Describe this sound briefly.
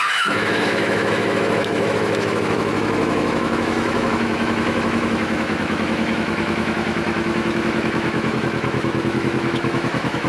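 A few clicks.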